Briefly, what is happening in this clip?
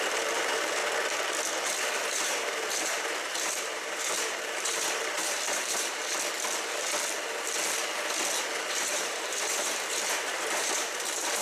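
Motorized power booster of a Hot Wheels Criss Cross Crash track set running, its spinning power wheels whirring steadily as die-cast cars are sent around the plastic track.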